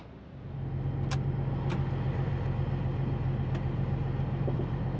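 Peterbilt 362 cabover's Caterpillar diesel engine idling steadily, heard from inside the cab. It comes in about half a second in, and a few sharp clicks and knocks sound over it.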